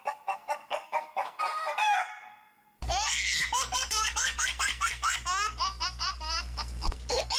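Chicken clucking in quick, short calls for about two seconds. Then, after a brief gap, loud high-pitched laughter in rapid repeated bursts.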